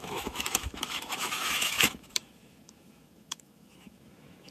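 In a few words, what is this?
plastic packaging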